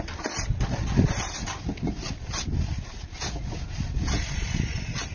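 Hand tools scraping and working wet cement mortar in short irregular strokes, about one or two a second, over a low steady rumble.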